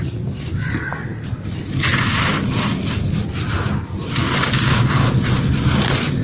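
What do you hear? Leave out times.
Hands crushing and crumbling a moulded mound of grey sand and fine gravel, the grit crunching and rustling.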